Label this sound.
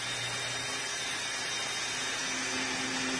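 circular saw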